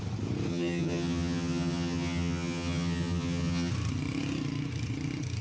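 Honda Deluxe motorcycle's single-cylinder four-stroke engine running steadily, with no revving. A man's voice is heard briefly about half a second in.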